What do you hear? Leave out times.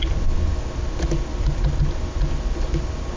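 Typing on a computer keyboard: a run of irregular key clicks as a string of zeros and spaces is keyed in.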